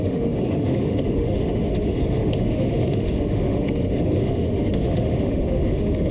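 Wind buffeting the microphone together with the rumble of a drift trike rolling over asphalt at speed, a loud, steady roar. It cuts off suddenly near the end.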